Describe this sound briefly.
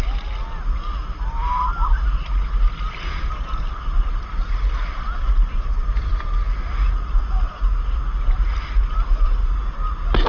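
Steady low wind rumble on the microphone over gently lapping sea water, with faint distant calls drifting through.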